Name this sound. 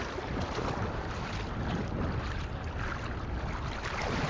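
wind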